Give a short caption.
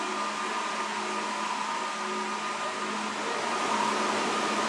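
JR 205 series electric train running, heard from inside the car.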